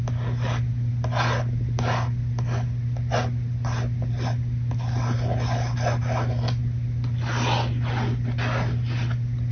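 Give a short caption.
Hands rubbing and scratching the paper of a book: a string of short, crisp strokes.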